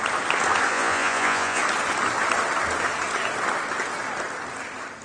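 An audience applauding, the clapping thinning out and dying away near the end.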